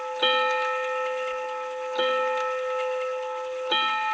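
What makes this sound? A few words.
bell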